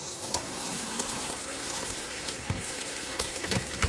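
Kitchen faucet running, a steady stream of water splashing into a plastic colander in a stainless steel sink, with a few soft knocks near the end.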